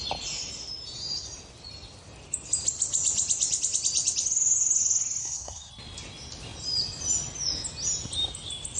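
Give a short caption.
Birds singing: four loud bouts of a fast, buzzy high trill that ends in a held high note, with softer chirps and twitters in between.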